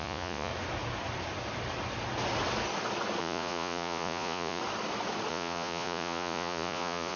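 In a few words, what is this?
stream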